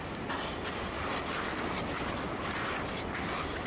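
Steady rushing noise of sea and wind on an open beach, a little louder in the middle.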